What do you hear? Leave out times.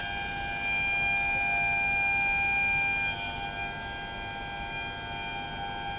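CNC milling machine's stepper motors whining as the axes travel during a homing (reference) run.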